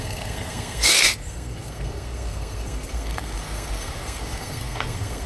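A huge wooden structure burning as a bonfire: a steady low rumble with faint scattered crackles. About half a second in comes one short, loud, sharp noise burst lasting a fraction of a second.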